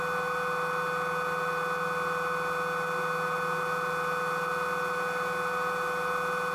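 Steady hum with several fixed whine tones on the light aircraft's intercom and radio audio between transmissions. It starts and stops abruptly at the edges of the speech.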